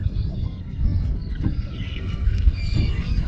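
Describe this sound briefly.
Many seabirds calling in a flock over the water, short repeated cries that bend in pitch, under a steady low rumble.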